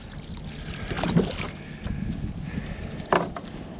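Water lapping against a kayak's hull with wind on the microphone, and two sharp knocks, one under one and a half seconds in and one nearly three and a half seconds in.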